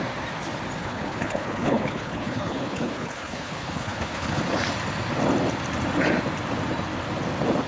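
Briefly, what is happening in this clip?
Road traffic: a continuous rumble of motor vehicles passing, swelling and fading.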